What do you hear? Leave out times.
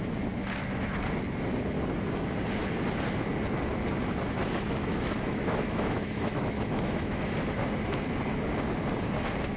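Heavy wind noise buffeting the microphone of a moving motorcycle, with the bike's engine running steadily underneath at cruising speed.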